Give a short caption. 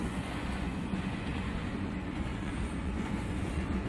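Norfolk Southern double-stack intermodal freight train rolling past a grade crossing: a steady low rumble of wheels on rail and passing cars, heard from inside a car.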